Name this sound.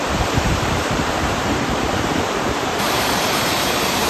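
stream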